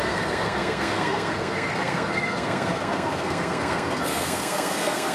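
Indian Railways diesel locomotive moving slowly past at close range: its engine runs with a steady rumble over the sound of wheels rolling on rail. About four seconds in, the sound turns hissier and loses some of its deep low end.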